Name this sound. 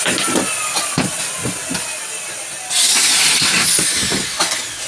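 electric drill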